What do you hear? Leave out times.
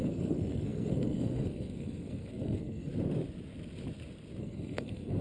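Jamis mountain bike riding fast over a bumpy dirt singletrack: a steady low rumble of wind buffeting the camera microphone and tyres and frame rattling over the ground, swelling and easing with the bumps, with a few sharp clicks of the bike's parts.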